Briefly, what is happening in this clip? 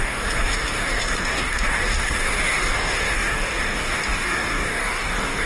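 Steady faint wash of a flowing river against a rocky bank.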